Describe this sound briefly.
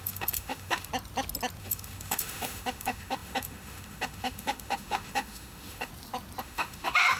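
A dog gnawing and tearing raw meat off bones, with frequent small wet chewing clicks and crunches.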